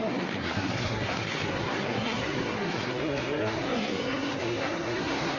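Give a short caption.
Several demolition derby cars' engines revving over one another, their pitch repeatedly rising and falling as the cars accelerate and back off on the dirt track.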